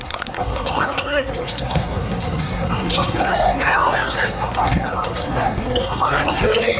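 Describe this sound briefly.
Basketball game: a ball bouncing on the hard court with sharp knocks throughout, among players' and onlookers' shouts and talk.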